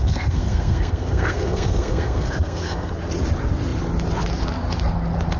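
A bulldog making a few short, whiny vocal sounds while it tugs at its leash with its mouth in play.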